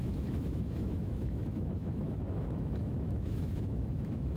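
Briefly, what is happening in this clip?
Wind buffeting the microphone of a camera carried down a snow slope: a steady low rumble.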